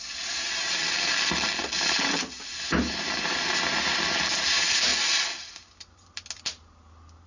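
A small bead of sodium metal reacting violently with water dripped onto it, hissing loudly for about five seconds as it burns, with a few sharp pops, the loudest about three seconds in. A few small crackles follow as it dies down.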